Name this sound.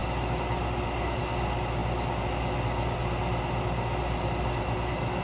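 machine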